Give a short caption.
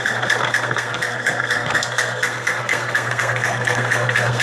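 Homemade high-pressure air compressor running and building pressure: its piston mechanism clatters in a fast, even rhythm over a steady hum.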